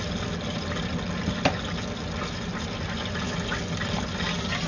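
Steady hiss from an open Ninja air fryer and its hot, freshly emptied basket, with one sharp click about one and a half seconds in and a knock near the end.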